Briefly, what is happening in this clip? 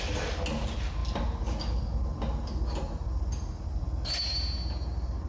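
Small metallic clicks and knocks of hands working at a drill press chuck.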